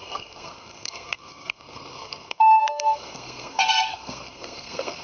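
Street traffic heard through a car's dash cam, with two short vehicle horn honks, one a little before two and a half seconds in and one about three and a half seconds in, and a few sharp clicks just before them.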